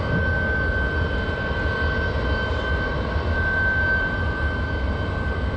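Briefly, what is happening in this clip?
Airbus A330-300's turbofan engines running during a ground engine test: a steady high whine over a low rumble, slowly growing a little louder.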